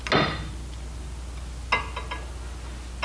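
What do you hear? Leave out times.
A few light metallic clicks and clinks from a screwdriver wedged between a brake rotor and caliper being handled.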